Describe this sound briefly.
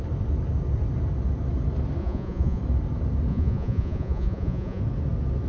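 Steady cabin noise of a CRJ-700 regional jet on final approach: a low rumble of airflow and the rear-mounted jet engines, with a faint steady whine above it.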